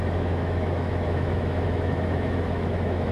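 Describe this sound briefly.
Steady low drone of a Jabiru light aircraft's air-cooled piston engine and propeller, heard from inside the cockpit in flight.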